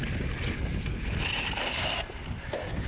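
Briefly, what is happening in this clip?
Wind rushing over a GoPro action camera's microphone as a mountain bike rolls down dirt singletrack.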